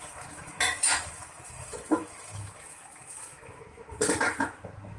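Metal cookware clanking: two sharp clanks about a second in, a lighter clink around two seconds, then a short clatter near the end as a stainless steel lid is set down on a wok.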